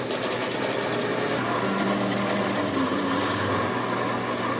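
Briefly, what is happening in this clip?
Rapid back-and-forth scraping of a flat metal tool over a stack of lead-acid battery plates as they are cleaned. It is a steady rasping, with a low hum underneath.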